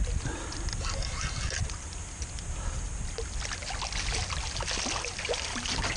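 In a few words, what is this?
fish splashing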